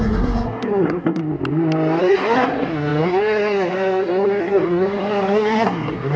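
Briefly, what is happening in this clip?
Toyota Hilux desert rally car's engine revving hard, its note rising and falling again and again as the driver accelerates, lifts and shifts over the dunes.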